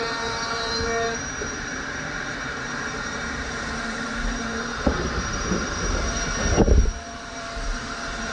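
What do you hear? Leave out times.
Handheld router running steadily, its motor whining as it is guided along a profiling jig, cutting the foam of a surfboard blank.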